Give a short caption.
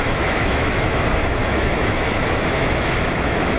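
Typhoon eyewall wind and driving rain blowing as a dense, steady hiss.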